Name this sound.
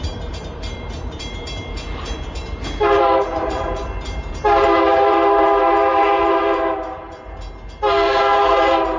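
train horn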